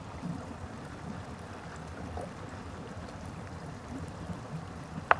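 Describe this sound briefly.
Stream running over rocks, a steady low rush of water.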